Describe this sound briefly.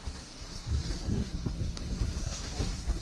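Wind rumbling on a moving GoPro microphone during a snowboard run through powder, over the steady hiss of snowboards sliding through snow.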